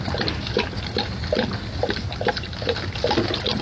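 Cane Corso puppies eating together from a shared piece of food, with irregular wet chewing and smacking sounds, two or three a second.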